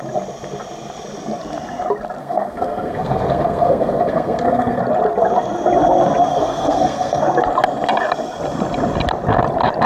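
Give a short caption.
Scuba diver breathing through a regulator, heard underwater.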